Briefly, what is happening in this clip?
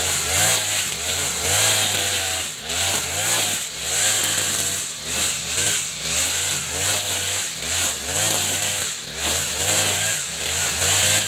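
Echo RM435 40cc two-stroke brush cutter with a nylon line head, cutting thick grass at high throttle.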